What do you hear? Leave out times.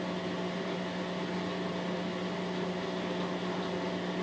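Bosch WVT 1260 washing machine in its final spin: the motor and drum give a steady hum with a constant whine.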